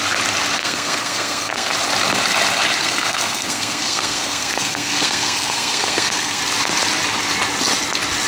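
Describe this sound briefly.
Water spraying from a garden hose onto leaves and the ground: a steady hiss with scattered patter.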